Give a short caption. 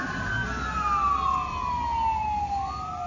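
Fire engine sirens wailing, two or more overlapping tones sliding up and down.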